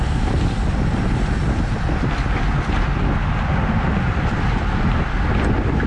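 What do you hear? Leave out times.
Steady wind noise over the microphone of a camera on a road bike riding at about 25 mph in a racing pack.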